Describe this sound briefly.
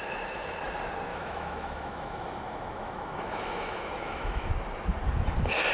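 A woman's deep core-activation breathing.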